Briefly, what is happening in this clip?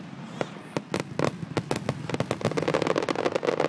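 Fireworks finale barrage.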